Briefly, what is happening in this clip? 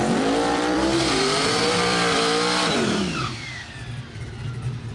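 Chevy II Nova drag car's engine running at a steady heavy rumble.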